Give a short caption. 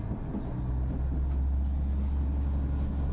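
Inside a KiHa 110-series diesel railcar on the move: a steady rumble with the clatter of wheels over rail joints.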